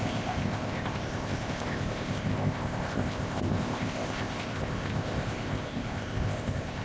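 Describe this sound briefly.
Small boat's motor running steadily under water rushing past the hull and wind on the microphone.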